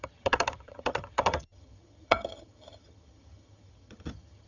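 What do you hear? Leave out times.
Rapid, irregular clicking and knocking of metal being handled on a workbench: a rusty hammer head and a tin can. There is a dense run of knocks that stops abruptly, a few single knocks.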